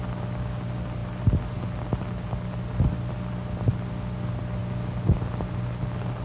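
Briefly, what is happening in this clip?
Steady low hum of an old optical film soundtrack, with a handful of scattered clicks and pops from the worn print.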